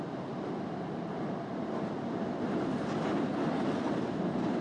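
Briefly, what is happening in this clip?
Osaka Midosuji Line subway train running, heard from inside the car.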